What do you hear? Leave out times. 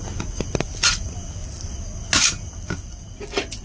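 Perforated steel ladle clinking and scraping against a steel plate and pot while cooked rice and fried vegetables are served: a few sharp separate clinks.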